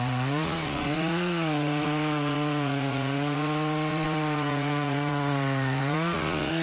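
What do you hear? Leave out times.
Stihl two-stroke chainsaw cutting maple logs.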